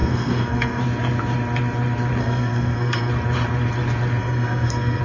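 Scattered small clicks and cracks from seafood being pulled apart and eaten by hand, over a steady low background hum.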